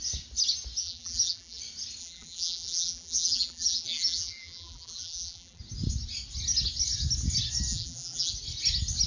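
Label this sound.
birds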